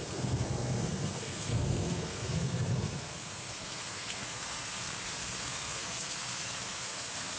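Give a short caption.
Rain pattering steadily in a thunderstorm.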